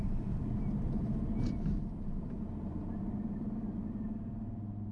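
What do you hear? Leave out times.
Car cabin road noise, the engine and tyres running steadily.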